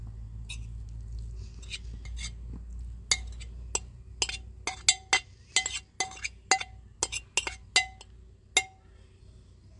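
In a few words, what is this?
utensil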